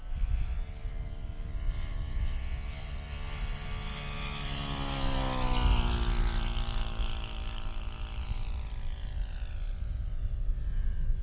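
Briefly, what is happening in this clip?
Giant-scale radio-controlled P-51 Mustang model, its GAUI F50 powerplant turning a Mejzlik 21x10 propeller, making a low pass.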